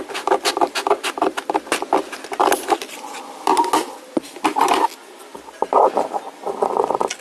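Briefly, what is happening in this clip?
Sheets of coloured paper and card handled on a table.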